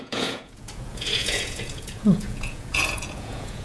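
Kitchen handling noises: light clatter and a few sharp clicks of dishes and utensils.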